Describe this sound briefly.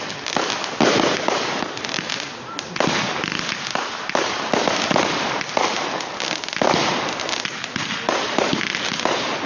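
Consumer fireworks going off.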